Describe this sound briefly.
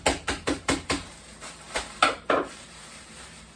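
Kitchen knife chopping toasted bread slices inside a plastic bag on a wooden cutting board to make breadcrumbs.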